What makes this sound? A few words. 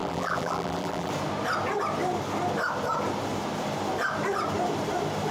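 dog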